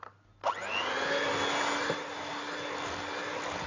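Electric hand mixer switched on under a second in: its motor whirs briefly up to speed and then runs steadily as the beaters work an egg into creamed butter and sugar.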